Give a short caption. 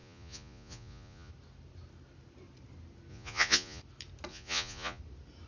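Small plastic clicks and taps of a lipstick tube and its cap being handled, capped and set down.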